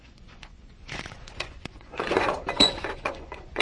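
Small metal lathe fittings being picked up and handled: scattered sharp clinks and clicks mixed with short rustling, loudest around the middle and again near the end.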